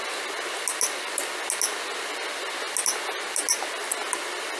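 Computer mouse buttons clicking: about a dozen short, sharp clicks, several in quick pairs, as faces of a 3D model are selected in software.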